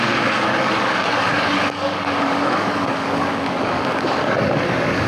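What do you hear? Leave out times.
Car engines running with a steady low hum over a noisy rush of tyres on a muddy, rocky track as vehicles drive slowly past.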